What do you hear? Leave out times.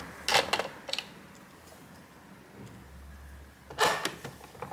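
Small laptop screws clicking and rattling in a clear plastic parts tray and being driven into a laptop's bottom case with a screwdriver. Irregular sharp clicks and taps, a few of them louder knocks.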